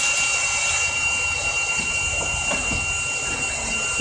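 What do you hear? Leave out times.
Steady mechanical running with a thin high whine from the onboard equipment of a stationary Iyo Railway Moha 50 tram, heard inside the driver's cab.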